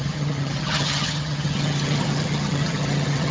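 A short splash of water about half a second in, as a small monkey moves through the shallows, over a steady low rumble.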